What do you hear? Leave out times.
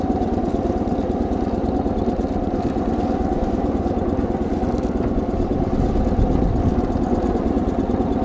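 A small fishing boat's engine running steadily at low speed, with no change in pitch.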